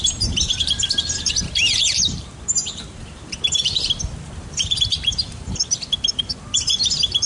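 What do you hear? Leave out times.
European goldfinch singing: long runs of rapid, high, tinkling twitters with short pauses between phrases.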